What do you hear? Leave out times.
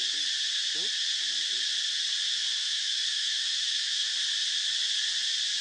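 A steady, high-pitched insect chorus drones without a break.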